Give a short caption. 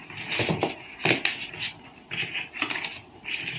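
Tarot cards being slid across a tablecloth and gathered up into a deck: irregular papery swishes with a few sharp taps.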